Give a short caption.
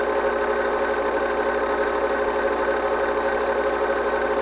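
8mm film projector running: a steady mechanical whir with a constant hum that never changes.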